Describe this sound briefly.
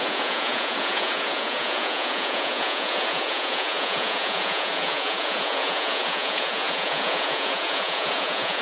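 Heavy summer downpour: a dense, steady hiss of rain pouring onto flooded paving.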